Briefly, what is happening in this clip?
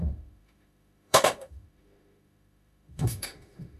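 Corbin swage press being worked by hand to swage .22 hollow point slugs.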